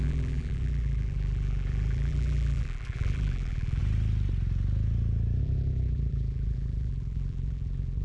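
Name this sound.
motorcycle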